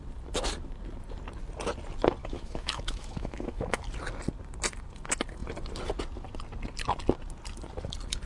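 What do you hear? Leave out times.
Close-miked eating: a person biting and chewing sauce-covered food, with irregular crunches and wet mouth clicks.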